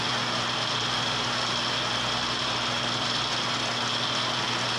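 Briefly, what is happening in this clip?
Film projector running: a steady mechanical whir with a low hum and a high whine from the motor and film transport, unchanging throughout.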